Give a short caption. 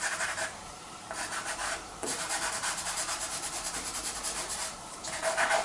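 Pastel pencil scratching over light gray Pastelmat board in quick, short, repeated strokes, with a few brief pauses.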